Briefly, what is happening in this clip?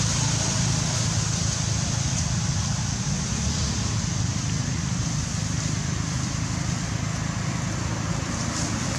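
Steady outdoor background noise: a low rumble with a hiss above it.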